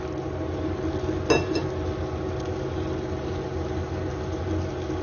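Sugar syrup boiling in a pan over a steady low hum. About one and a half seconds in, a metal utensil strikes the pan once with a short ringing clink.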